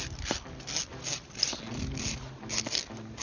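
Footsteps scuffing and scraping on gritty granite slab during a walking descent, about two to three gritty steps a second.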